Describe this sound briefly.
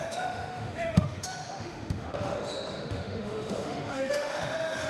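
Live sound of a basketball game echoing in a large gym: a ball bouncing on the hardwood court again and again, with sneakers squeaking and players and onlookers shouting.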